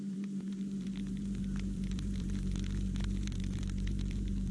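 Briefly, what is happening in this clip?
Irrigation sprinkler spraying water.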